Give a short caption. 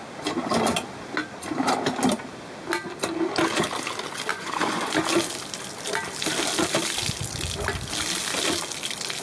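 Metal bore hand pump being worked by its handle.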